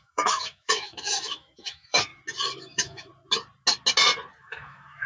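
Metal spatula scraping and knocking against a large aluminium wok while whole spices are tempered in a little oil: a string of short scrapes, about two a second, easing off near the end.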